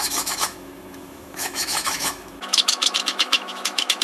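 A kitchen knife scraping the ridged skin off a ridge gourd (turai) in short rasping strokes. About two and a half seconds in, this gives way to quick sharp knife strokes cutting the gourd into pieces on a cutting board, several a second.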